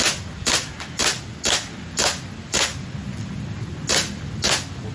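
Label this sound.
toy rifle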